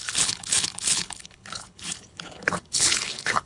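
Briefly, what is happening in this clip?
Hands kneading, squeezing and pressing slime.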